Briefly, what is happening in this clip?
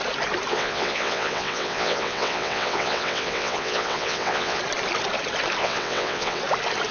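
Mountain river flowing over a bed of pebbles and stones: a steady, even rush of water with many fine crackles.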